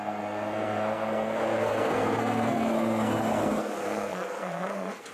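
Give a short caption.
Diesel semi truck pulling a sled under full load, its engine note climbing and growing louder as it comes past.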